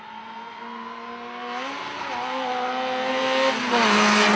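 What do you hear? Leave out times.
Rally car engines at full effort on a gravel stage, one car after another.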